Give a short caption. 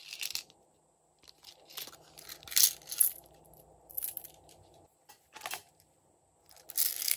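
Small plastic containers and slime toppings being handled by hand.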